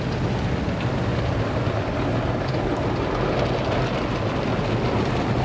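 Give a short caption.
Automatic car wash heard from inside the car: a steady low rumble of the wash machinery, with water spraying onto the car body.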